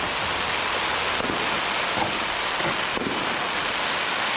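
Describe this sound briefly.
Aerial fireworks display: a dense, continuous crackle of bursting shells and stars.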